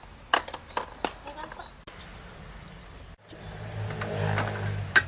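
Hands handling a Honda scooter, giving a few sharp clicks, and then twisting open the fuel tank cap under its seat, with more clicks over a steady low hum.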